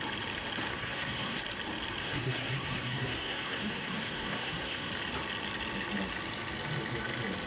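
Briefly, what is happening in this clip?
Hoover HTI 247 top-loading washing machine early in a cottons 60 °C wash, with a steady hiss of water running into the machine.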